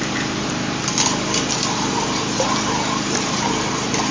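Steel ladle stirring milk sharbat in a steel pot, clinking sharply against the pot several times from about a second in, over a steady background hum.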